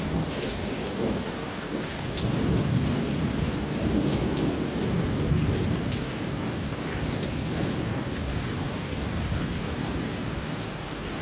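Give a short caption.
Steady heavy rain falling on the street and rooftops, with close drops ticking.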